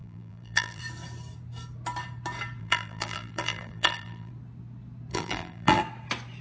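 Utensils scraping and tapping against a frying pan while fried pancetta is knocked out of it onto a bowl of spaghetti. A quick run of a dozen or so ringing clinks, then a few more near the end.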